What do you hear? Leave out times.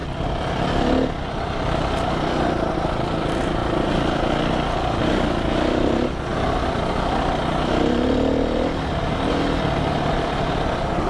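Dual-sport motorcycle engine running under way, its pitch shifting up and down several times with throttle and gear changes.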